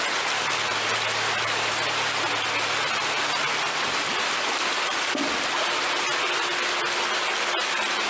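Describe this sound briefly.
Shallow rocky creek running with a steady rush of water. Over it come a few sharp knocks and a short burst of clatter from gold-panning gear being handled.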